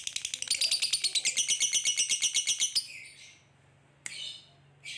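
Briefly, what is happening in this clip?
Lovebird giving a long 'ngekek' trill.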